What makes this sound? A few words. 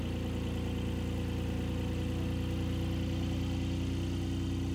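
car engine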